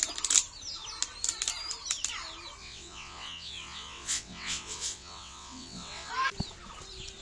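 Chickens clucking and peeping, with many short chirping calls, over scattered sharp clicks and scrapes as a carrot is scraped against the edge of a boti blade.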